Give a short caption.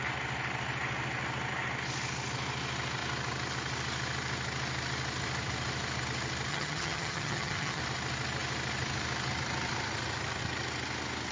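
2007 Mitsubishi Triton's 3.2-litre four-cylinder turbo diesel idling steadily with the bonnet open.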